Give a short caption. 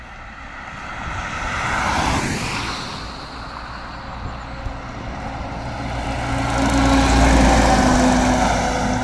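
Road vehicles passing one after another, each pass swelling and fading with engine and tyre noise.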